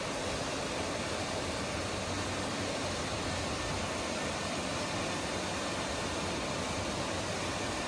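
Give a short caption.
WashTec EasyWash rollover car wash working over a car, a steady rushing noise of machinery and water or air.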